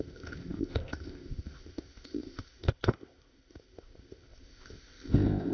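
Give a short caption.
Sea water sloshing and gurgling around a camera during a freedive, in irregular surges.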